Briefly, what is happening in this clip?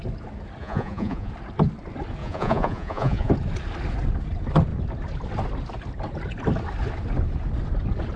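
Kayak moving on the sea.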